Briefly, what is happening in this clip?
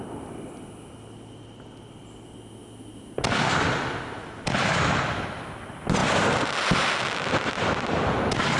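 Consumer aerial fireworks going off overhead.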